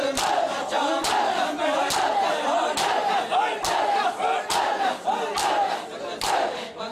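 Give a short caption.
A crowd of mourners chanting a noha together while beating their chests in unison (matam).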